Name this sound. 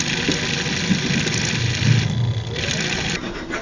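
hand file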